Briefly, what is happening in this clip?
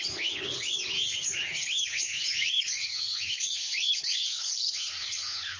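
A flock of caged lovebirds chirping continuously, many short high chirps overlapping one another.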